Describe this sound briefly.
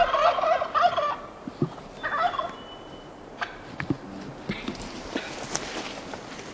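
Wild turkeys gobbling close by.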